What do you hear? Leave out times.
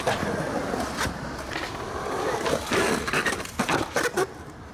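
Skateboard wheels rolling, broken by a series of sharp clacks from the board popping and landing during ledge tricks.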